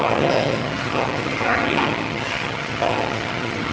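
Voices calling out in a large gym hall, with bare feet shuffling and slapping on foam mats as two sanda fighters move around each other.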